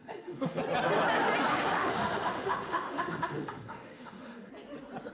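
Studio audience laughing, swelling about a second in and dying away a few seconds later.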